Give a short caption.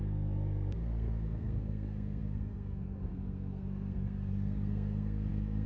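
Tractor engine running steadily.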